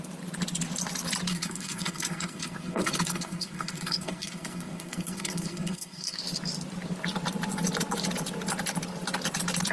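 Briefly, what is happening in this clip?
Scattered light clicks and taps of chopsticks against dishes while eating, over a faint steady low hum.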